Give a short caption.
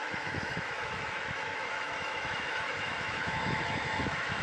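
Winch motor running steadily as it hauls the elevator platform up a steel angle-iron tower. It is noisy, with the vibrating angle iron adding to the din.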